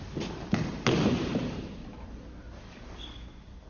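Aikido partner taken down onto the tatami mat: two heavy thuds of body and knees on the mat, the second one about a second in the loudest, followed briefly by the rustle of cotton uniforms as he is pinned face down.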